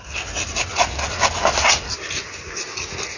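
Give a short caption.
Kitchen knife cutting the skin off a whole pineapple on a plastic cutting board: faint, irregular crunching and scraping cuts.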